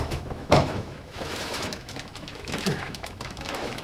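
A single thump, then the crackling and rustling of a clear plastic bag wrapped around a rack server as it is pulled and handled.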